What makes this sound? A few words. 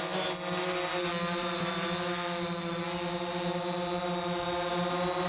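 drone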